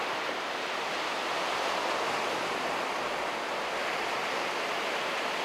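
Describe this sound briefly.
Ocean surf breaking on a beach: a steady rush of waves that swells and eases.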